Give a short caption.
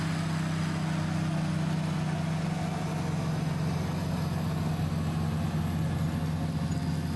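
John Deere 8320R tractor's diesel engine running steadily while pulling a row-crop planter through a field.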